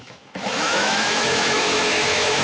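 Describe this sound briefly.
Corded Skil jigsaw cutting a circular hole in a plastic cooler lid. It runs in three goes.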